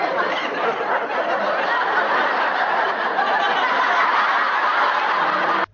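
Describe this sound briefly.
Studio audience laughing.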